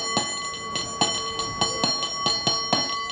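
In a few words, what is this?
cable car bell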